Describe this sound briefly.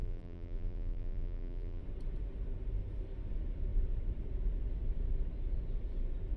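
A car driving, with a steady low rumble of engine and road noise heard inside the cabin.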